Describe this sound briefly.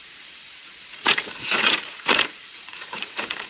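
Scattered short knocks and rustles from bamboo fence stakes being handled, coming in a few small clusters with quiet between them.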